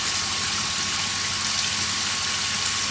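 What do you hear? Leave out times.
Steady splashing and hissing of running water, with a low hum underneath.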